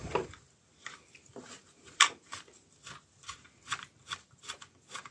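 Small plastic clicks and taps, irregular, roughly two or three a second: an action-camera case being fitted to a plastic chest-harness mount as its thumbscrew is worked in.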